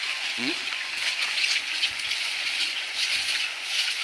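Shallow stream running over stones: a steady rushing hiss with scattered small clicks.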